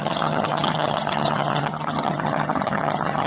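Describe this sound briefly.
Chicken stew with chopped onion simmering in a pan on the stove.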